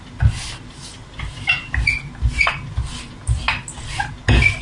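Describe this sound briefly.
Wooden rolling pin rolling out soft dough on a floured wooden board: irregular soft knocks as the pin meets the board.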